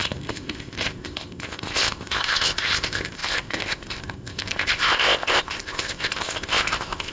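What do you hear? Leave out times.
Plastic lollipop wrapper crinkling and tearing as it is peeled off by hand.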